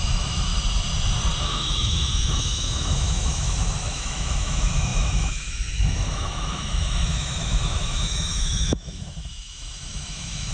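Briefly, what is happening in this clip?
Wind rushing over the microphone during a fast zipline ride, with the trolley's pulleys running along the steel cable as a steady high whir.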